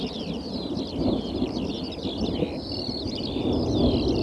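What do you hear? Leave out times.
Thunderstorm field ambience.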